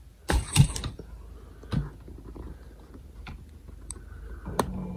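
A few soft, scattered clicks and knocks, the loudest a quick cluster about half a second in, then single ticks every second or so.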